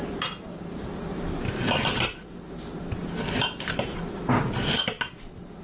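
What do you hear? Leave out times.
Chef's knife chopping carrots on a cutting board.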